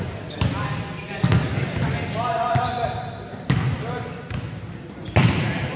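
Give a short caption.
Volleyballs being hit and set, with sharp slaps and thuds from hands and the hall floor, echoing in a large gym. Players' voices call out between the hits.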